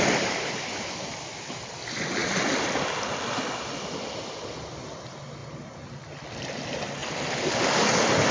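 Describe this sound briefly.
Small sea waves breaking and washing onto the shore.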